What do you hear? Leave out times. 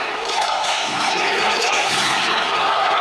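Indoor volleyball arena ambience between rallies: a ball bouncing on the court floor over the faint murmur of the hall.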